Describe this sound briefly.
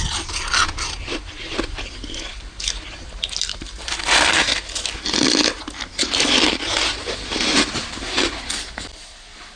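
A metal spoon scraping and scooping packed freezer frost in irregular strokes.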